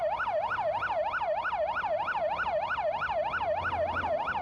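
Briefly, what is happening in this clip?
Police car siren on a fast yelp.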